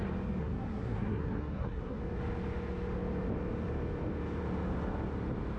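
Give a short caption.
Ford Mustang GT's 5.0-litre V8 running under way, heard through the open-top cabin with wind and road noise.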